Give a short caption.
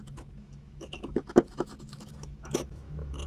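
A small steel blade scraping and picking caked rust off old iron pliers in short, irregular strokes and clicks.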